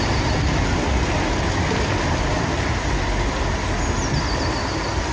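Steady hiss of steam escaping from a standing BR Standard Class 4 2-6-4 tank locomotive at the water column.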